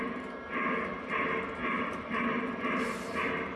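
Model steam locomotive's onboard sound system chuffing steadily, about two chuffs a second, as the O-gauge Pennsylvania K4 runs around the layout.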